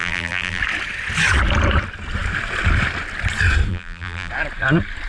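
Water sloshing and splashing at the side of a boat, with irregular low buffeting on the camera's microphone and brief muffled voices.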